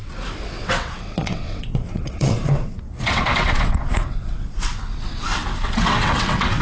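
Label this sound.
handling noise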